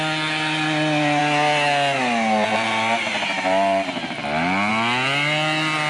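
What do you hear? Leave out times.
Small engine of a youth ATV running at high revs as it is ridden in circles on dirt.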